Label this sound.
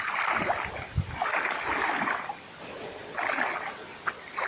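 wading splashes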